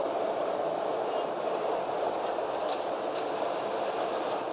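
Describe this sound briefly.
Passenger train running: a steady noise of the cars rolling along the rails.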